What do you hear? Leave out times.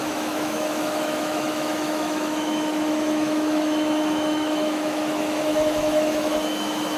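Laresar Evol3 robot vacuum running.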